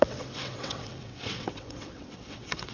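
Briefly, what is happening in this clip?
Clear plastic carrier sheet of heat-transfer vinyl crinkling and rustling as it is shifted by hand on fabric, with light clicks and taps.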